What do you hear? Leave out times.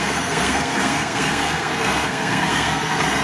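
Mercedes-Benz Unimog truck engine running steadily as the truck, bogged axle-deep in mud, is winched out.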